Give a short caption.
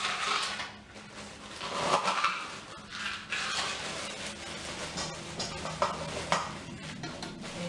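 Ice cubes scooped out of a plastic bag and tipped into a glass punch bowl.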